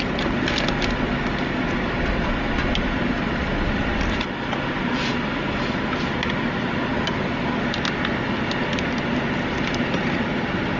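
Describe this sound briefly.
Plastic food packaging being handled and opened.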